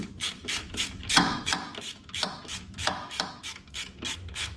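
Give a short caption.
Hand ratchet clicking in quick runs as the bolts holding the ignition coil are loosened, with a few sharper metal knocks in between.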